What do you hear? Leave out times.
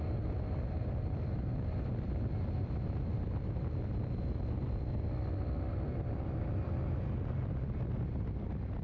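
Engrich ART 1200cc 360° parallel-twin motorcycle engine running steadily under way, its pitch climbing slowly in a few long stretches as the bike pulls.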